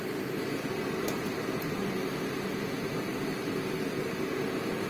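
A steady mechanical hum with a rush of air, unchanging throughout, with a faint steady tone in it.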